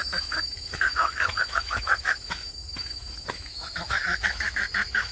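Forest soundscape: a steady high-pitched insect drone under runs of rapid pulsing animal calls, about five or six pulses a second, that start and stop several times.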